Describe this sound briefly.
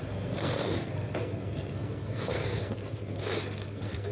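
Chopsticks stirring rice noodles and broth in a bowl.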